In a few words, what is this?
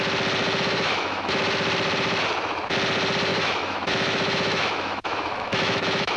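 submachine gun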